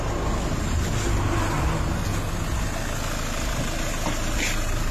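Car engine idling close by, a steady low rumble, with a brief click near the end.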